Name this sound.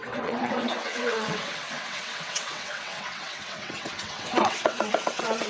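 water tap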